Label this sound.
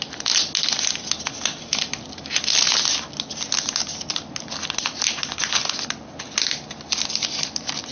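candy wrapper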